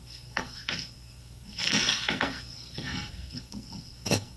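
Injection-molded plastic trays being handled, turned over and set down on a table: a couple of sharp clicks about half a second in, a cluster of knocks and scraping about one and a half seconds in, and one more click near the end.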